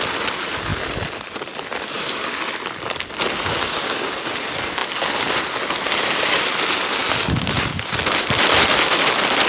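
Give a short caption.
Finely screened topsoil pouring out of a plastic bag onto bare soil.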